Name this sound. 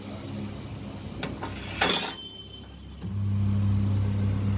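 tyre changer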